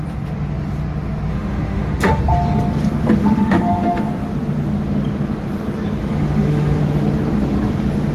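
MTR M-Train sliding passenger doors opening at a station stop, over the steady hum of the stopped train. A sharp clunk comes about two seconds in, then a short two-tone beep; then two more clunks and a second short two-tone beep.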